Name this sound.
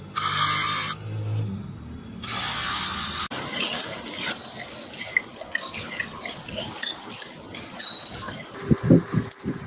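grinding wheel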